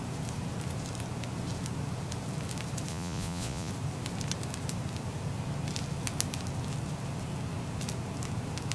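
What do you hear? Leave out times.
Kimchi fried rice sizzling on a hot teppanyaki griddle, with scattered sharp crackles over a steady low hum.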